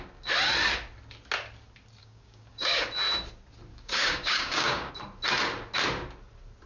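Cordless drill run in several short bursts with a faint whine, boring into the wood of a small log.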